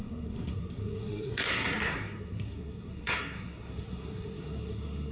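Two sharp clacks about a second and a half apart as a screwdriver and a round plastic bulb holder are put down on a tabletop, over a steady low hum.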